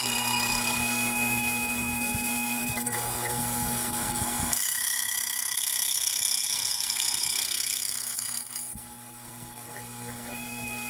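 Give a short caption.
Taig CNC milling machine cutting gear teeth into a Corian blank with a spinning gear cutter: steady motor whines with a cutting noise.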